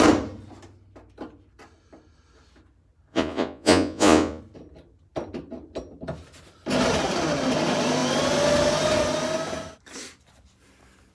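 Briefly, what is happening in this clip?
A hammer tapping a center punch into the sheet-steel floor rail of a 1980s Toyota Hilux cab: a few sharp metallic taps in two groups.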